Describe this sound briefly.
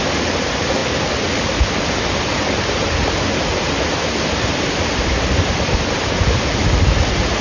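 Steady rushing of a mountain waterfall.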